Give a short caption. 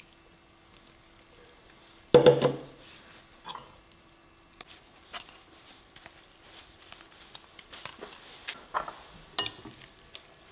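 Blended coconut and water being pressed through a stainless mesh sieve into a glass bowl with a silicone spatula: soft squishing and scraping of the pulp, liquid dripping through, and light clicks of metal on glass.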